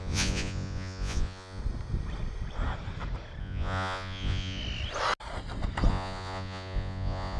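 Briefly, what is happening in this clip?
Wind rumbling on the microphone, with short bursts of hiss and a brief rising whine from a battery-powered RC truck accelerating across asphalt.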